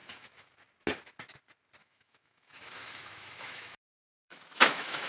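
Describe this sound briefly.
Cacao tree branches and leaves rustling and cracking as someone climbs through them, with several sharp knocks and snaps.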